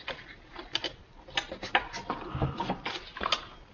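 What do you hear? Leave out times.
Scattered light clicks and taps of a hydraulic trim hose end and its metal fittings being handled and seated at the back of a Volvo Penta SX gimbal housing, with soft rustling between them.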